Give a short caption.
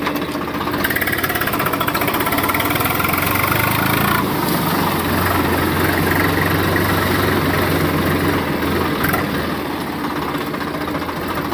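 Small DC motor of a homemade toy tractor running continuously, driving its plastic reduction gears as the tractor pulls a loaded cardboard trolley, its pitch rising and falling several times as it goes.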